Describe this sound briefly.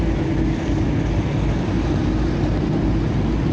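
Steady low engine rumble with a constant droning hum, unchanging throughout.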